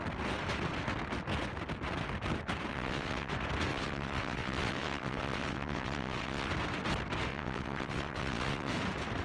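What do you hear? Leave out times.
Strong wind buffeting the microphone, loud and continuous, over heavy storm surf breaking on the shore.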